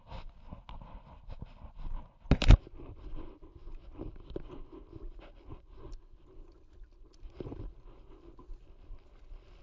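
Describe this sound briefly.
Close handling noise of a plastic tub carried right against the camera.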